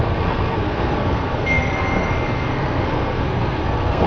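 Steady room noise of an empty room: a low hum under an even hiss. A thin, high, steady tone comes in a little under halfway through and holds.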